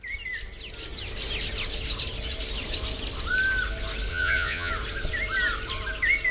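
Birdsong ambience: many birds chirping and giving short rising and falling whistles over a steady high hiss and a low rumble.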